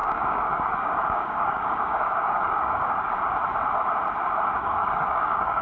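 Steady hiss of underwater ambient noise picked up by a submerged camera, strongest in the middle range and unchanging throughout.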